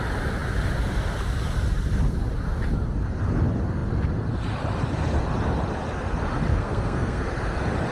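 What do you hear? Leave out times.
Wind rumbling and buffeting on the microphone over a steady wash of beach noise with small waves breaking on the shore.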